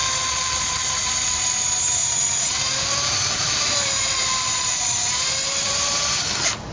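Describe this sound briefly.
Handheld electric drill boring out the old wooden handle stuck in a sledgehammer head's eye.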